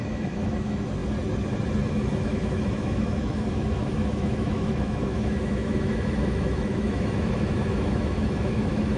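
Ruud gas furnace running in heating mode, burners lit: a steady roar of gas flames and fans, growing a little louder about half a second in and then holding level.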